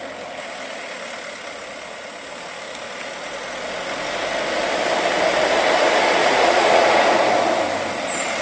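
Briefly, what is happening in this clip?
Toyota Dyna light box truck's diesel engine running as it climbs slowly towards the listener, together with tyre noise on the concrete.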